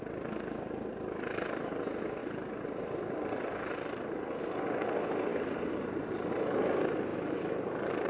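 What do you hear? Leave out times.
Eurocopter EC135 police helicopter hovering directly overhead, its rotors and turbines making a steady, loud drone that swells and eases slightly in loudness.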